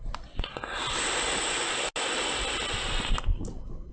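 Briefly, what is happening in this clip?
Long draw on a vape dripper atomizer fired at 40 watts on a Staggered ni80 coil.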